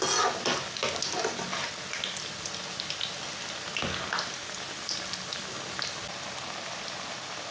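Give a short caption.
Onion pakoras deep-frying in hot oil in an aluminium wok: a steady sizzle.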